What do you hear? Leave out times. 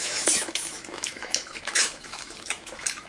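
Eating by hand: wet chewing and lip smacks mixed with fingers tapping and scraping food on stainless steel plates, as many small irregular clicks.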